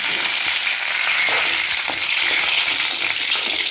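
Curry leaves sizzling and spitting in hot coconut oil with mustard seeds and dried red chillies, a steady frying hiss: the tadka (tempering) for a tomato rasam.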